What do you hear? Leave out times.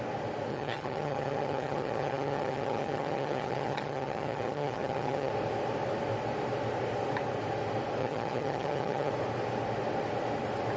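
A steady machine hum, like a running fan, is the loudest sound. A few light clicks of a chef's knife on a plastic cutting board sound through it as raw chicken breast is sliced.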